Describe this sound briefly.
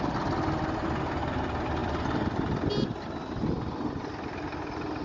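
Diesel engines of a JCB 4DX backhoe loader and a Sonalika DI-47 RX tractor running steadily while the backhoe digs and loads soil.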